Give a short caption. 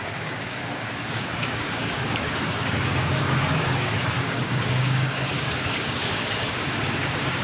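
Heavy rain pouring steadily onto a road, with motorcycles and cars passing through the standing water.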